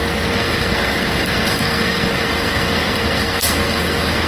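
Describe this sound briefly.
Scissors snipping through folded paper: a few short, sharp snips.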